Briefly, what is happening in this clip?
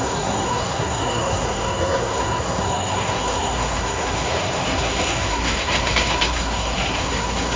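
A truck's hydraulic dump hoist running steadily as it raises a loaded-empty chip box, a continuous mechanical hum with a faint steady whine.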